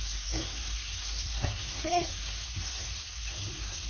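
Sliced red onions sizzling in hot oil in a non-stick wok as they are stirred, a steady frying hiss with a few short scrapes.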